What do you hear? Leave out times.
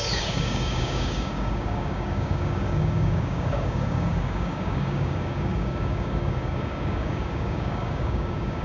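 Double-deck electric train at the platform.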